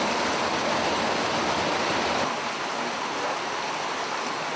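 Rushing water of a small waterfall pouring into a rocky pool, a steady hiss; about two and a half seconds in it drops suddenly to the quieter flow of the river.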